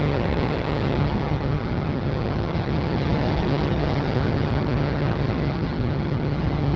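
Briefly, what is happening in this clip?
Ocean surf breaking and washing up a sandy beach, a steady rushing noise, with wind buffeting the microphone.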